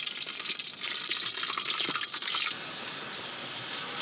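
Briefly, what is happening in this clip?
Hot oil sizzling and crackling as a large khuushuur pastry deep-fries.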